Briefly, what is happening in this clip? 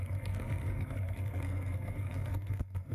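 Steady low rumble of road vibration and wind heard through a seat-post-mounted action camera's waterproof housing as a bicycle rolls over wet pavement.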